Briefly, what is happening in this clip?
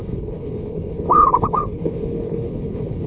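Zebra dove cooing.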